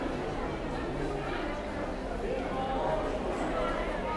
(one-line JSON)
{"title": "Lousã, Portugal, Market ambient", "date": "2011-06-20 12:05:00", "description": "Vegetable Market ambient, people walking and talking, shouting, general noises", "latitude": "40.11", "longitude": "-8.25", "altitude": "177", "timezone": "Europe/Lisbon"}